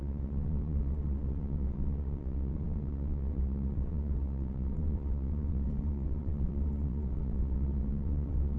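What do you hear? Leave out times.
Steady low rumble of a car ferry's engines carried through the hull into a cabin, with a humming tone that pulses gently.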